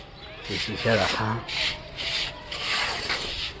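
Broom brushing a freshly laid brick wall in repeated short strokes, sweeping loose mortar off the joints. A brief voice-like sound comes about a second in.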